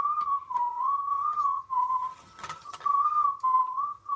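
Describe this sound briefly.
A person whistling a tune: a single clear note wavering up and down around one pitch, in three phrases with short breaks between them.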